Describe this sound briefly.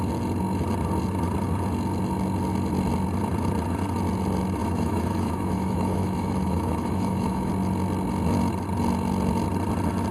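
Radio-controlled model boat's engine running steadily at constant speed: a continuous drone with a steady whine on top.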